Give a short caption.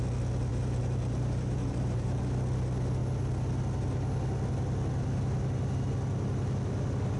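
Semi truck's diesel engine and road noise heard inside the cab while cruising on the highway: a steady low drone that holds the same pitch and level throughout.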